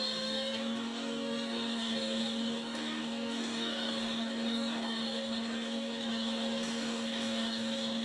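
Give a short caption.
Woodworking jointer (surface planer) running with a steady electric-motor hum. Several times the pitch sags and recovers as a plank is fed across the cutterhead and the motor takes the load, with a rushing cutting noise during the first two passes.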